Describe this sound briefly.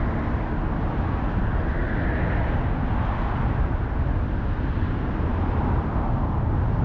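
Steady road noise from a car driving through city streets: low tyre and engine rumble that holds even throughout.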